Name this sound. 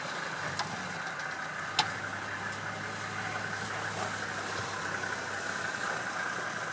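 vehicle engine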